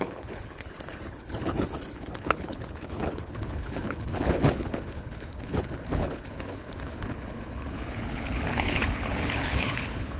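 Irregular crunching and clattering of loose stones and gravel, with a stretch of louder hiss near the end.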